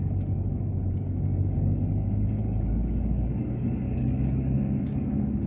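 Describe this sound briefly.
Car engine running steadily under load as the car climbs a road, heard from inside the cabin as a low hum over tyre and road noise.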